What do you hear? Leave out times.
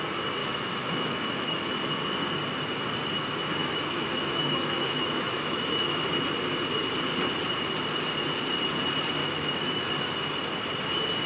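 Rolam GS-800 automatic folder gluer for 4- and 6-corner corrugated boxes running: a steady mechanical clatter and hum of its feeder, belts and rollers, with a steady high whine throughout.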